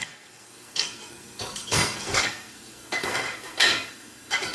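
A series of short clinks and clacks of hard objects being handled and set down, about half a dozen in all, separate and irregular.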